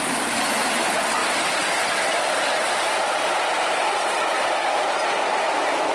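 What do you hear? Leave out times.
Steam locomotive 46233 Duchess of Sutherland, an LMS 8P class 4-6-2, approaching with its train and growing steadily louder.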